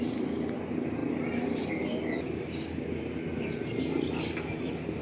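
Dry eggshells crackling as a hand presses them down into a glass blender jar, with short bird chirps and a steady low hum behind.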